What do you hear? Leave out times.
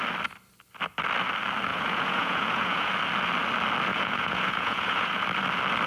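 Contact-mic recording of a large handmade stylus dragged through snow and ice, played back over loudspeakers: a steady, crackly scraping noise carrying the snow crystals and cracks in the ice.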